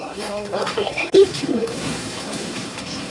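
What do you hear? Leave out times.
A child's voice, quiet indistinct speech and vocal sounds.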